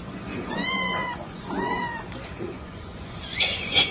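A small kitten mewing twice, two high thin mews about a second apart, followed near the end by a louder, higher squeal.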